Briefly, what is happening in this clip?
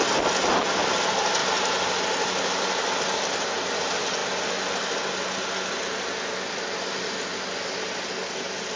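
Kubota ARN460 combine harvester's diesel engine and machinery running steadily. The sound fades gradually as the combine moves away across the field.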